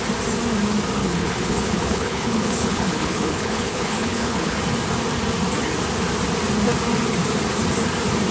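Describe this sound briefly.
Steady, dense buzzing of a large honey bee colony as its cluster is scooped by hand from an old hot water tank.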